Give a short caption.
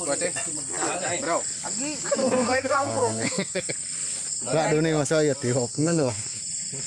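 A steady, high-pitched chorus of night insects runs underneath throughout. People's voices talk indistinctly over it, on and off, and the voices are the loudest sound.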